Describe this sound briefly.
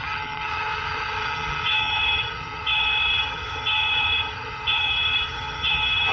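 Sound decoder of a Union Pacific EMD SD70ACE model locomotive playing its diesel start-up sequence through the model's small speaker. A steady electrical hum starts.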